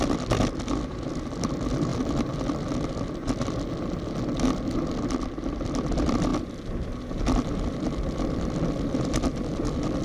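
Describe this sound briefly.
Wind rushing over the microphone of a bike-mounted action camera at racing speed, with the hum of road-bike tyres on asphalt underneath. Sharp knocks and clicks from the loosely stabilised camera mount jolting over the road are scattered throughout.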